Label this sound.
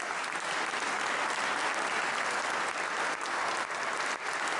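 applause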